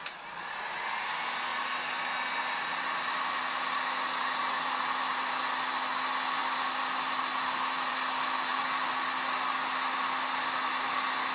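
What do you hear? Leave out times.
Electric heat gun running, a steady rush of blown air with a low motor hum, used to shrink heat-shrink tubing onto a rod.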